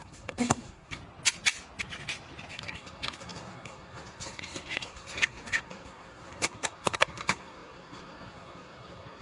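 Small plastic toiletry items and a clear plastic toiletry bag being handled while packing: a run of sharp clicks and taps, with several in quick succession about six and a half seconds in, then quieter near the end.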